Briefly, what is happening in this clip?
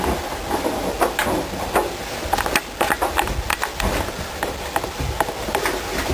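A ground squirrel chewing.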